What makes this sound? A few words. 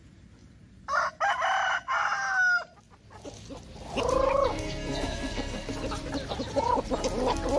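chicken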